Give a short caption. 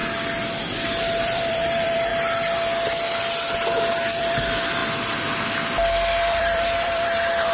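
Vacuum cleaner sucking through a corrugated hose while cleaning car floor mats.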